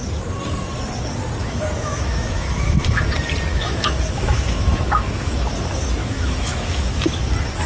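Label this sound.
rooster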